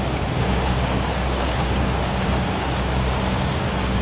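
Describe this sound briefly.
Outboard motor of a rigid inflatable boat running at low cruising speed, a steady low hum under a constant hiss of water rushing along the hull and wind.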